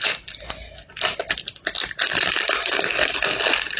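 A foil trading-card pack wrapper crinkling and crackling as it is handled and opened. A few scattered rustles come first, then a dense run of crinkling for about the last three seconds.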